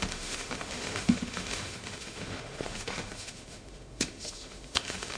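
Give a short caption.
A gym chalk block being crushed and crumbled, giving dense, irregular crunchy crackles and soft dusty crumbling.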